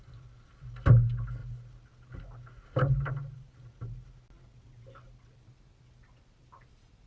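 Knocks and thumps of gear against a small fishing boat's hull and deck as a landing net and rod are handled. The two loudest come about one and three seconds in.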